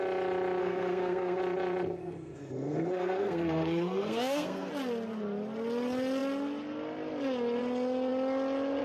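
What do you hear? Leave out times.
Nissan GT-R R35's twin-turbo V6 engine revving hard.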